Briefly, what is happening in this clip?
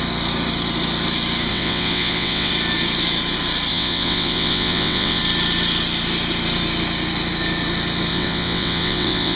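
The engine of a manual push portable band sawmill running steadily while its band blade saws lengthwise through a red cedar log.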